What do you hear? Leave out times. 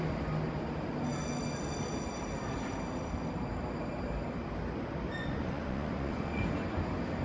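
81-740/741 Rusich articulated metro train running into the platform and slowing, a continuous rumble and hiss of wheels on rail.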